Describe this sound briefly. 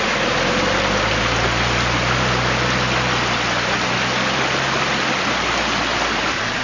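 Steady rush of water in a shallow rocky creek.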